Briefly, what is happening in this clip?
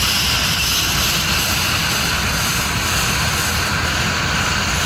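Steady wind noise on the microphone over an even low rumble, with no distinct events.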